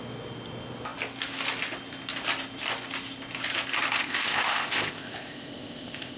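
A run of rapid clicking and clattering from objects being handled, growing louder toward the end and stopping about four and a half seconds in. A steady low hum starts about half a second in.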